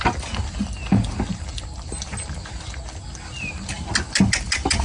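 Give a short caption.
Dogs eating from a plastic bowl: two runs of quick, regular lapping clicks.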